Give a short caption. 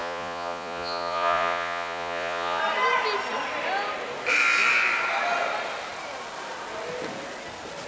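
Gym sounds at a basketball game: spectators' chatter and voices, with a basketball bouncing on the hardwood.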